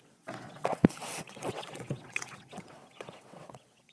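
Wire top of a small-animal cage being handled and lifted off: rattling, rustling and clattering, with one sharp knock about a second in.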